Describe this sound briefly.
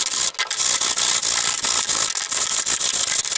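Rust being scrubbed off a metal part of an old breast drill.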